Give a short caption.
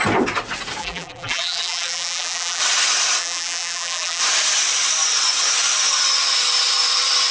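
Angle grinder cutting into a piece of steel angle clamped in a bench vise, a steady high grinding noise.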